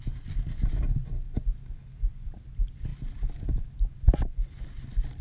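Bay water sloshing and lapping around a wader standing in it, over a low rumble on the microphone, in short splashy spells. A single sharp knock a little past three and a half seconds in, as hands handle a baitcasting reel right by the camera.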